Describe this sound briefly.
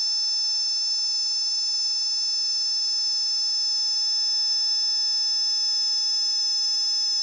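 Giant forest cicada (Pycna semiclara) calling.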